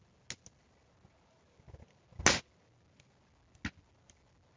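Wood fire and burning dry grass crackling, with occasional sharp pops: the loudest snap about two and a half seconds in, another near four seconds, and a few small ticks between.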